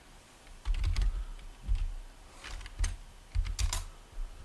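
Computer keyboard typing: a handful of separate key presses with short pauses between them, several with a dull low thump beneath the click.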